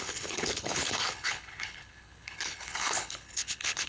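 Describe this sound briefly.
Crinkling and rustling of gift packaging.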